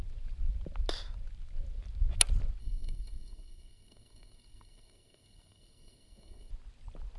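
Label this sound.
wind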